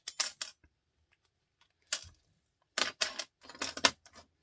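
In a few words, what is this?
switch parts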